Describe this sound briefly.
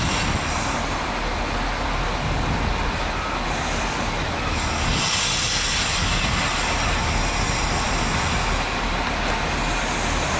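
Steady low rumble of an idling train.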